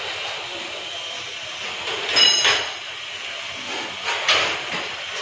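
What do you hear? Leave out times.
Work-site background noise.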